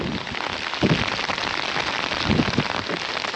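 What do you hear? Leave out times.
Steady rain falling, a dense even hiss, with a few dull low thumps.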